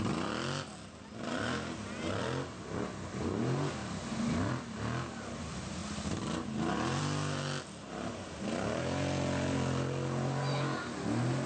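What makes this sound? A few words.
ATV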